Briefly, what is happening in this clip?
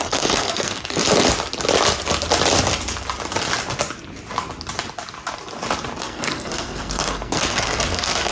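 Small plastic zip baggies of diamond-painting drills crinkling and rustling as a bundle of them is handled.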